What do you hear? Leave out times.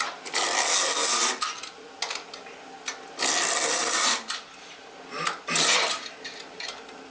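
Hand wire tensioner tightening the wires of a wooden beehive frame.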